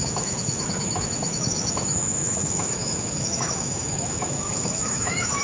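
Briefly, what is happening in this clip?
Nature ambience of insects and birds.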